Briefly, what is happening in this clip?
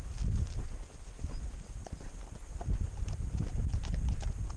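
Horses' hooves clip-clopping at a walk on a rough, stony track, heard up close from the saddle. The steps come irregularly as two horses' footfalls overlap.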